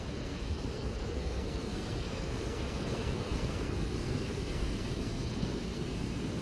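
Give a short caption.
A rocky mountain stream rushing beneath a wooden footbridge.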